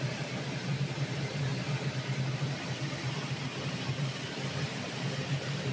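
Breadcrumb processing machinery running steadily, a constant low hum with an even hiss over it, as crumbs stream out of its stainless-steel chute.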